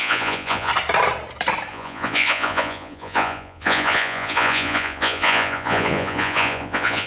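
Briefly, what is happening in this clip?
Terracotta bricks clinking and knocking against one another as they are set by hand into a ring lining a well shaft.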